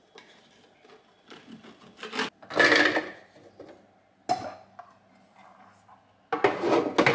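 Bread knife sawing through bread on a wooden cutting board in short scraping strokes. Then the bread pieces are dropped into the plastic bowl of a Moulinex food processor, and the bowl and lid clatter and knock as they are handled.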